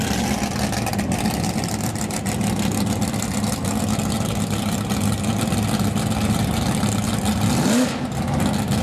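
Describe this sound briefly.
Naturally aspirated V8 drag cars at full throttle. First a car runs down the strip.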